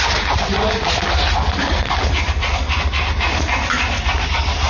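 German shepherd chewing and gnawing on dry wood and bark, with irregular small crunches and cracks.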